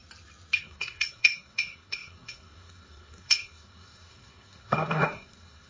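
A metal spoon tapping and scraping against a small glass bowl, a quick run of ringing clinks, as chopped spring onion and scotch bonnet pepper are knocked into a frying pan of melted margarine, with a faint sizzle. One more clink follows, then a brief louder rasp about four and a half seconds in.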